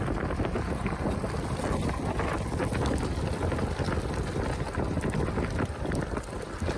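Wind buffeting the microphone over the low rumble of a Jeep on the move, with scattered crackles and knocks.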